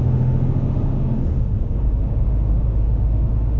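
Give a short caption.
Renault rigid lorry's diesel engine running on the move, a steady low rumble.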